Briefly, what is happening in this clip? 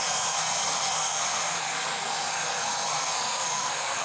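Two gas torch flames running steadily, heating a wire-bound billet of 18k white gold and sterling silver layers on a charcoal block toward liquid-phase fusion.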